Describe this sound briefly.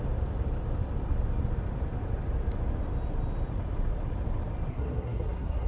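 Honda CG 160 Titan's single-cylinder four-stroke engine idling at a standstill, a steady low rumble under the surrounding stopped traffic.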